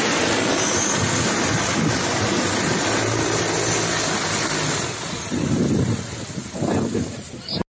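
Large multi-rotor agricultural seeder drone's propellers humming as it descends to land. The hum weakens and becomes uneven near the end.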